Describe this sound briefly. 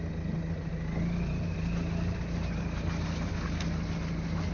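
Suzuki Grand Vitara's 2.0 turbodiesel engine pulling at low speed on a muddy lane, its note rising and falling with the throttle. A high whistle glides up and down a few times, and there are occasional knocks as the truck rides over ruts.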